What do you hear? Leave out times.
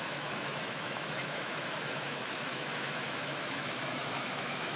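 Steady rush of running water from a rock water feature, an even hiss with no breaks or changes.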